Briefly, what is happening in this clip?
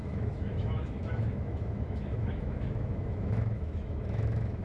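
Passenger train running, heard from inside the carriage: a steady low rumble of wheels on track that swells and fades.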